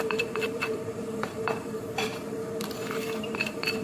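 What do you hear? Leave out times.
Spoon and bowl clinking and scraping against the rim of an aluminium pot as thick dulce de leche is scraped out: scattered light clinks.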